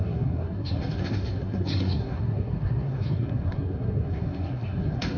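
Sparrows chirping in short, scattered calls over a steady low hum, with a brief sharp noise near the end.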